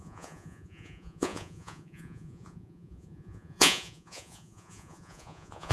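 A white cardboard box being handled and opened: its paperboard flaps make a few sharp snaps and small taps, the loudest about three and a half seconds in.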